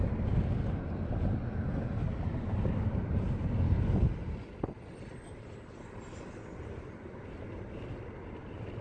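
Rumbling noise of a moving vehicle, which drops off sharply to a quieter steady hum about four seconds in, with one sharp click just after.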